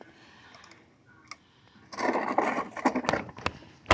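Near quiet at first, then rustling and several sharp clicks from about two seconds in: handling noise from a phone being gripped and moved.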